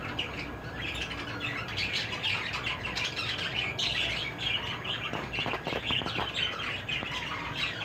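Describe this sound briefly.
Many birds chirping and squawking without a break, with a couple of sharp knocks.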